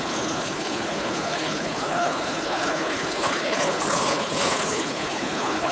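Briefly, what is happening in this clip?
Indistinct background chatter of several people over a steady hum.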